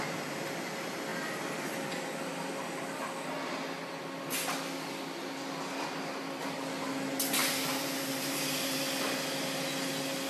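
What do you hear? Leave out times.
Concrete block clamp cuber running.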